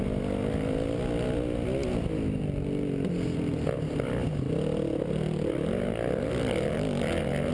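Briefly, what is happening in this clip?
Off-road dirt bike engine running hard under the rider, its pitch rising and falling over and over with throttle and gear changes, heard from a helmet-mounted camera.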